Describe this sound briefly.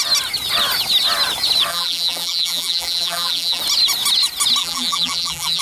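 A group of baby chicks peeping continuously, many high, rapid cheeps overlapping. A fast, even clicking comes and goes in stretches.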